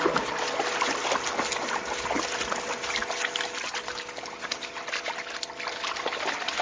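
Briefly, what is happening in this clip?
Radio-controlled jet boat's motor whining on the water.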